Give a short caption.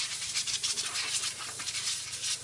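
Compressed-air blow gun hissing loudly as it blasts old brake dust off a car's front brake caliper and disc. It starts abruptly, and the rough hiss swells and dips unevenly as the nozzle is moved around.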